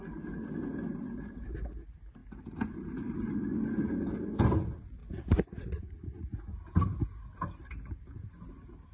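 Electric sit-stand desk base's motors running with a steady hum and faint whine, stopping about four and a half seconds in. Several sharp knocks and clatters follow.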